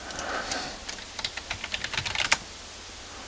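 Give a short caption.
Typing on a computer keyboard.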